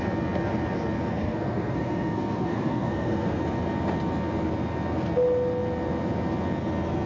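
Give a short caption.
Jet airliner engines at takeoff thrust heard from inside the passenger cabin: a steady loud rush with thin steady whining tones, through the takeoff roll and into the climb.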